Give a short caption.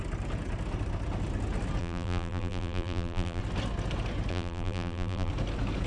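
Universal 445 DT tractor's diesel engine running steadily, with a dense, rapid rattle on top of a deep rumble.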